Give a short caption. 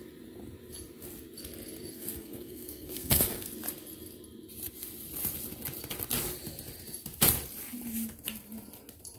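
Fabric cat tunnel rustling and bumping as a Bengal cat scrambles and pounces in and around it, with a few sharp swipes and thumps over a steady low hum.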